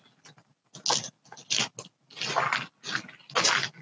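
Footsteps on a gravel garden path, about six uneven steps, heard through a phone's microphone.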